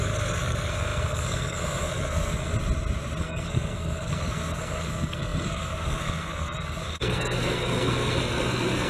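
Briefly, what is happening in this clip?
Schlüter Profi Trac 3500 TVL's turbocharged, intercooled 320 hp MAN diesel engine running steadily under load while pulling a disc harrow through the soil.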